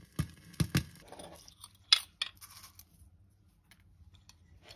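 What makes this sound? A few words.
popcorn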